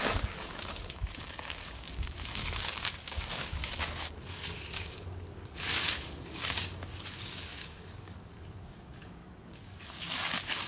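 Dry fallen leaves rustling and crackling in several bursts as they are handled and moved by hand.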